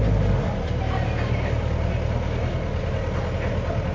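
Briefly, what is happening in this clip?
Diesel engine of a SANY compact excavator running under load.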